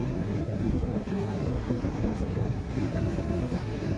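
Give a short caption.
Steady rush of wind on the microphone mixed with vehicle and road noise, riding at speed in an open vehicle.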